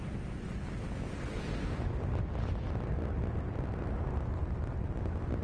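Steady, deep rumble of wind noise, getting a little louder about one and a half seconds in.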